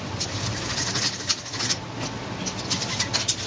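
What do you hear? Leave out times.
Rubber tyre being levered and worked onto a scooter's hub-motor wheel rim.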